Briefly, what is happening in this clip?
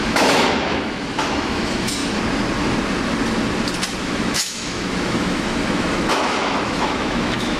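Gunshots echoing through an indoor shooting range, about half a dozen loud shots at uneven intervals, each with a long echo, over a steady background hum. Between the shots come small clicks of cartridges being pressed into a rifle magazine.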